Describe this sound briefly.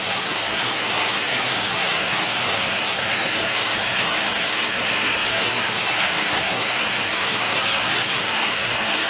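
Steady rush of a small tiered waterfall and stream water cascading over boulders, an even roar of falling water with no breaks.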